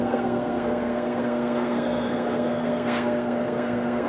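Benchtop drill press running with a steady hum, its bit spinning. The hum cuts off suddenly near the end.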